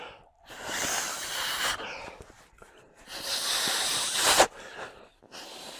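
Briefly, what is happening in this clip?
A man blowing by mouth into the valve of an inflatable travel neck pillow: several long, breathy rushes of air, with short intakes of breath between them.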